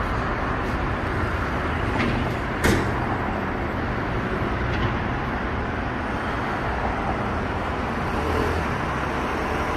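Street traffic noise: a steady rumble of road vehicles, with a short sharp knock about three seconds in.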